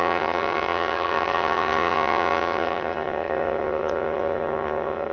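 A loud, sustained chord of many steady tones, held without a break and softening slightly near the end.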